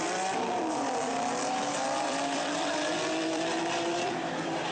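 Two turbocharged drag cars, a turbo Acura NSX V6 and a turbo Volkswagen GTI VR6, accelerating hard side by side down the strip. Their engine pitch climbs for about four seconds, then drops and fades a little as they pull away.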